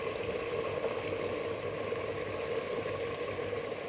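Mutton frying in oil in a pressure cooker: a steady sizzle, with a faint steady hum under it.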